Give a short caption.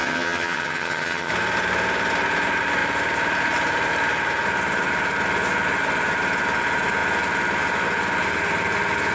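A small milling machine driving a homemade carbide-insert face mill through a 1 mm deep cut in cold rolled steel plate: a steady cutting noise with a high whine.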